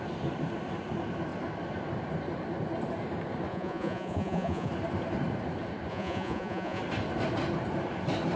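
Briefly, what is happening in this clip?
Suburban electric train heard from inside the carriage.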